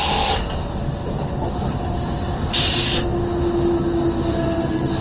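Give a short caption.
Z 6400 electric multiple unit running, heard from inside the driver's cab: a steady rumble of wheels on track, broken by two sudden bursts of hiss.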